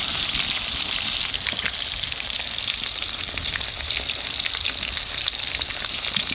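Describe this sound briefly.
Turmeric-coated rohu fish pieces frying in hot oil in a kadai: a steady, dense sizzle.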